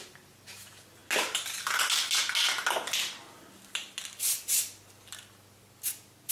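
Aerosol can of brown spray paint hissing in bursts: a longer spray just over a second in, then several short puffs. The paint is going onto fresh steel welds.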